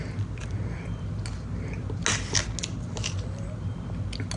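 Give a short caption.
Eating at close range: a metal fork clinking and scraping on a plate in about six sharp clicks, with quieter chewing of soft food in between.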